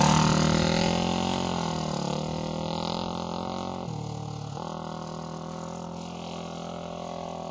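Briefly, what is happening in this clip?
Honda 450 dirt bike's single-cylinder four-stroke engine running while ridden on ice, its pitch shifting several times with the throttle.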